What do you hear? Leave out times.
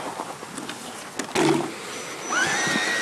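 Stock Axial SCX10 Trail Honcho RC crawler's brushed electric motor and gears whining in repeated bursts of throttle as it crawls through snow, the whine rising in pitch as it speeds up and dropping away between bursts.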